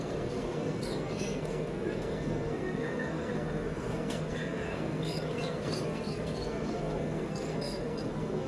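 Bakery conveyor line for flatbread dough running steadily: motor and belt hum with a rumble, under a spiked docking roller, with occasional light clicks.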